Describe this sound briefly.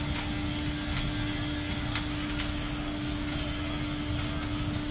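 5000 kW biomass sawdust burner firing at full flame: a steady roar with a constant hum running under it and occasional sharp crackles.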